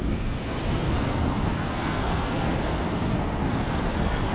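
Ocean surf breaking and washing up the beach, with wind buffeting the microphone in a steady low rumble.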